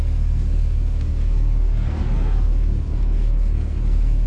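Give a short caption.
Steady low rumble of a Scania R450 truck's 13-litre six-cylinder diesel and its tyres on the road, heard from inside the cab while driving.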